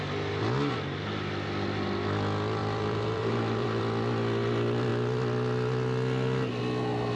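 Honda CG 160 Start motorcycle's single-cylinder four-stroke engine running at a steady speed while being ridden. The engine note eases a little about six and a half seconds in.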